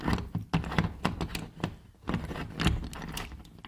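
Irregular light clicks and knocks of metal as a chrome bar mixer shower valve is worked loose by hand and lifted off its threaded wall connectors.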